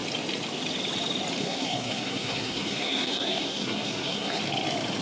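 Steady, even rush of water, like rain or a running tap, with no breaks.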